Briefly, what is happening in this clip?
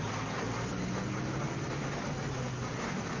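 MAN D0834 four-cylinder inline diesel of a Volkswagen 17-230 OD bus running under way.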